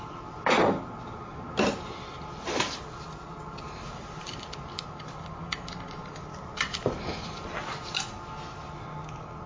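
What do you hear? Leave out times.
Light metallic clicks and taps as the cylinder of a Coleman 125 ATV engine is worked down over the piston onto the crankcase.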